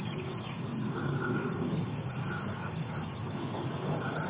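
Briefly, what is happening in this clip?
A meadow insect chirring without a break in a fast, even pulse, high-pitched. A soft low sound swells and fades beneath it.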